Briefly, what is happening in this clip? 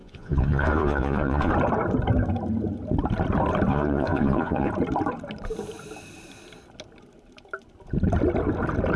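A scuba diver breathing through a regulator underwater.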